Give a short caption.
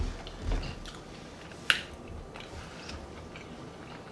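Close-miked eating of smothered turkey wings and mashed potatoes: chewing and lip-smacking with many short, irregular clicks, and a fork now and then against the plate.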